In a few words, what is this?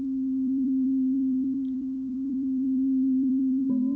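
singing bowl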